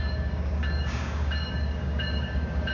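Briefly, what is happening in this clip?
Diesel locomotives.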